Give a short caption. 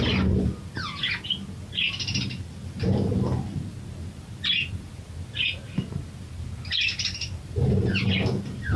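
A flock of budgerigars chirping and chattering in many short calls, with some low rumbling noise in between.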